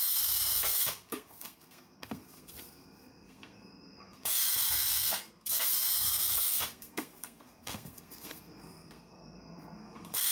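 Edward Segal Model 3P6 grommet press punching holes in Coroplast signs, three strokes in quick succession. Each stroke is a pair of loud hissing blasts about a second long, with light clicks and knocks in between.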